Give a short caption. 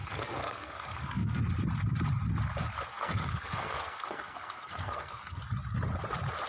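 Water splashing and churning as a seine net crowded with carp (catla and grass carp) is drawn in, the fish thrashing in the shallows.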